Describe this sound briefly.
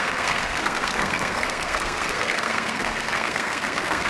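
Concert audience applauding steadily, a dense, even clapping that does not let up.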